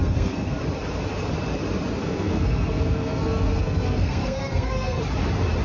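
Steady airport apron noise from jet airliners and ground equipment: a broad, even roar with a faint high whine running through it.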